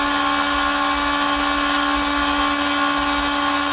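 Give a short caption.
High-speed spindle of a small CNC mill running steadily while a conical engraving bit cuts a double-sided PCB. It gives a constant high whine at one unchanging pitch, over a hiss of cutting.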